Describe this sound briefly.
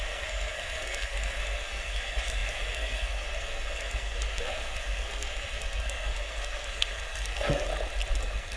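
Underwater sound picked up inside a waterproof camera housing.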